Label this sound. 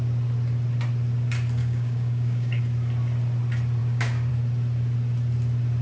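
metal parts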